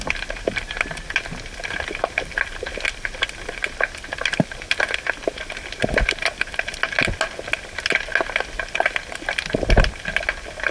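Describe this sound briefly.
Underwater crackling heard by a submerged camera: a dense, irregular stream of sharp clicks over a faint steady high whine.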